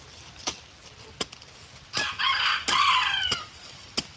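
A rooster crows once, about two seconds in, lasting over a second. Underneath, a garden tool chops into soft soil in steady strokes, about one every 0.7 seconds.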